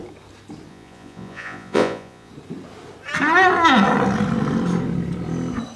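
Rhinoceroses vocalising in a standoff between a bull and a cow with her calf. A short sharp snort comes about one and a half seconds in, then a loud drawn-out call that rises and falls in pitch, trailing off into a harsh growl that stops about five and a half seconds in.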